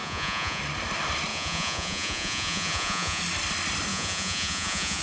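Lockheed C-130 Hercules four-engine turboprop at high power on its takeoff roll: a steady propeller and turbine whine made of many even tones, creeping slightly higher in pitch.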